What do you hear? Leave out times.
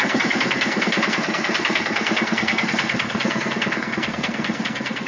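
Yanmar YSE12 single-cylinder marine diesel idling with a steady, rapid knock, heard from inside the yacht's cabin.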